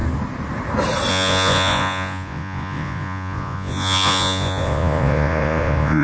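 A man breathing with effort: two long, noisy breaths, then a short, louder groan near the end.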